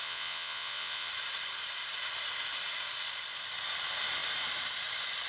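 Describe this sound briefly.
A 1915 12-ton steam roller venting steam with a loud, steady hiss.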